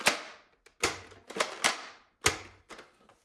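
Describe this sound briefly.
Plastic clicking and knocking as a toy soft-bullet blaster and its foam darts are handled in their box, in several quick clusters of clatter.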